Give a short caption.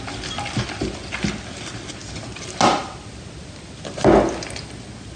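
A wire whisk stirring flour and warm water into papier-mâché paste in a plastic tub.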